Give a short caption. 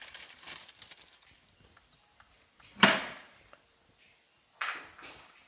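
A few light rattles.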